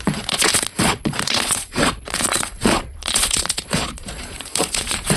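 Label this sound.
slime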